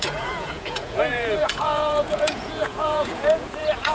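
Voices talking, too unclear to make out words, from about a second in, with a few sharp clicks scattered through.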